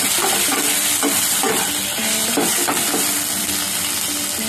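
Spatula scraping and stirring onions, capsicum and tomato with spices in a nonstick kadhai, over a steady frying sizzle. The scraping strokes come every half second or so at first and thin out after about three seconds.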